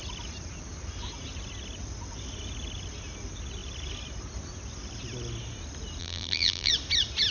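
Insects trilling: a high, fast-pulsed trill that drops out for a while midway, with a lower chirping insect in short bursts. About a second before the end a bird starts a run of quick, loud calls, about four a second, the loudest sound here.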